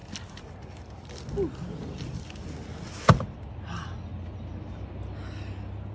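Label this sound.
trunk lid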